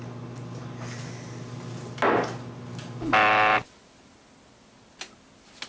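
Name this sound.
electric hum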